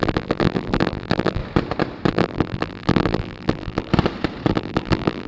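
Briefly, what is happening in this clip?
Aerial fireworks bursting overhead.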